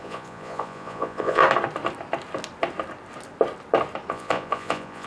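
Wooden spatula scraping and tapping against a non-stick pan while stirring chopped nuts coated in sticky sugar syrup. It comes as irregular short scrapes and clicks, the loudest about a second in.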